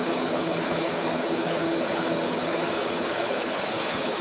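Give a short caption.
ATR 42's twin turboprop engines heard from inside the cockpit while the aircraft taxis: a steady drone with a low hum of propeller tones and a hiss on top.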